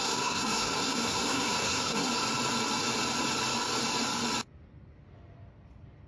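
Eureka Helios 65 electric flat-burr coffee grinder grinding beans: a loud, steady motor whir that cuts off suddenly about four and a half seconds in.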